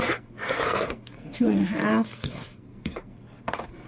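Rotary cutter slicing through pieced cotton fabric along an acrylic ruler on a cutting mat, two rasping strokes in the first second, followed by a few light clicks and knocks as the ruler is handled.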